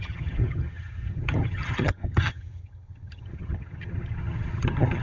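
Wind rumbling on the microphone while paddling a plastic sit-on-top kayak, with a few sharp knocks about two seconds in.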